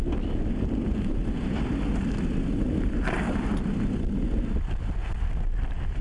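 Loud low rumble of wind buffeting the microphone, over an off-road vehicle's engine running; the rumble eases a little about five seconds in.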